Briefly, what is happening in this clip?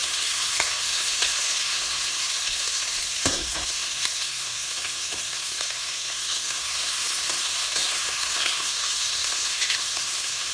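Chopped onion, sweet peppers and spring onion sizzling and frying in hot oil in an aluminium pot, a steady hiss. Small clicks come from a spoon stirring the vegetables against the pot.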